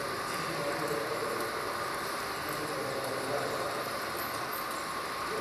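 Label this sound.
model train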